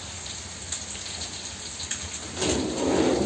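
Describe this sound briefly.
A baking tray of food being taken out of the oven and handled.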